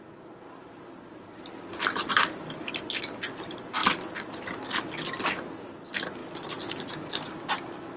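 Handling noise close to the microphone: an irregular run of short clicks and crackles starting about two seconds in, as small items are picked up and moved about.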